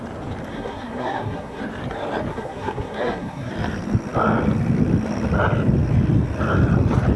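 Wind buffeting the microphone of a camera riding on a mountain bike, over the rumble and clatter of tyres rolling down a dirt singletrack trail. It gets louder about four seconds in.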